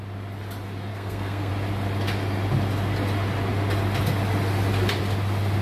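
Steady low electrical hum over a rushing mechanical noise that swells over the first couple of seconds and then holds steady, with a few faint ticks.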